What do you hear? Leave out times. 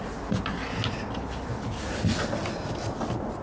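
A few sharp wooden knocks as a softwood sawhorse, shimmed with coins under its legs, is rocked on a plywood sheet to check for wobble, its feet tapping down on the board.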